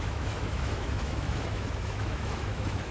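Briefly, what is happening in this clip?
Sailing yacht's engine running steadily under way as a low, even drone, with wind and water noise over it.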